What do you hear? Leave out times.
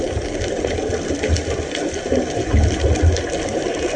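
Underwater ambience picked up by a camera in a waterproof housing: a steady, muffled water noise with a few faint ticks and irregular low thumps.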